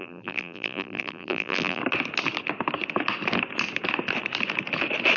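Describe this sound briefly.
Close handling noise: a plastic treat bag crinkling and rustling.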